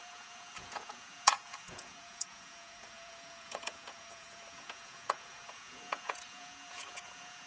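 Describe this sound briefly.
Scattered clicks and knocks of hoses, clips and fittings being handled and pulled in a Ford Ranger 2.2 diesel engine bay, over a steady thin background hum.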